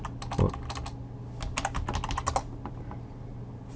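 Computer keyboard keystrokes in two quick bursts, one at the start and another one and a half seconds in, stopping before three seconds in.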